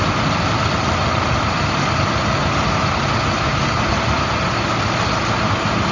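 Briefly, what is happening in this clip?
Vac-Con vacuum truck on a 2008 International Workstar running steadily, its diesel engine powering the hydraulics as the hose boom is swung and lowered, with a steady whine over the engine's low rumble.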